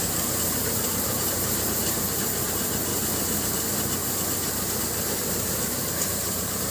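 Mustard thresher machine running steadily under power while threshing mustard, a continuous loud mechanical drone with a low engine hum.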